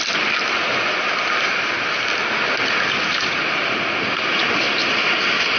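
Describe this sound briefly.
Sea water washing over shore rocks in a steady hiss.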